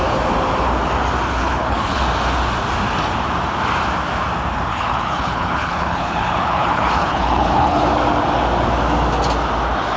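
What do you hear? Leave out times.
Steady motorway traffic: the tyre and engine noise of cars and lorries passing at speed on the carriageway below, with a low rumble underneath.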